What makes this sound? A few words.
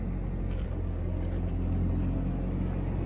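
engine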